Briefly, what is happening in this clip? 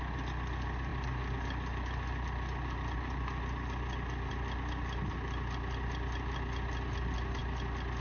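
Tractor engine running steadily under the load of a PTO-driven post-hole auger boring into the soil.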